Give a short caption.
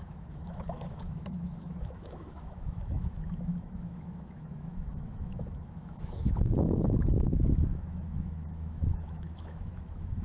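Canoe being paddled: paddle strokes and water movement along the hull, with wind rumbling on the microphone.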